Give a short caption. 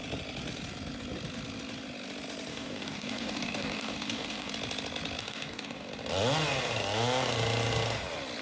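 Stihl chainsaw running and cutting through a sycamore log. Its engine pitch dips and wavers as the chain bites.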